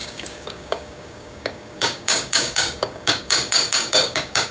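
A ball-peen hammer tapping steel at the flywheel of a 1934 Briggs & Stratton Model Y engine, working the flywheel loose for removal. After a few faint handling clicks, rapid bright metallic taps start about two seconds in, about four to five a second.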